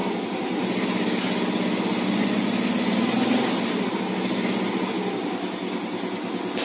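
2010 Yamaha Mio carburettor scooter's single-cylinder four-stroke engine running and given a little throttle, the revs swelling slightly a couple of seconds in and settling back. A few clicks near the end.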